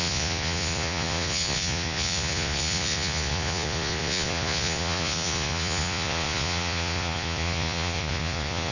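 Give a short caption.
A KiwiRail diesel-electric locomotive running under power as its train passes.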